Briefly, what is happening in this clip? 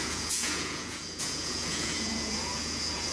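Fanuc 420iF palletizing robot at work over a steady industrial hum.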